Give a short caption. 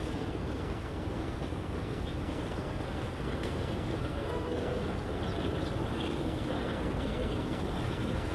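Amtrak Northeast Regional passenger train standing at the platform.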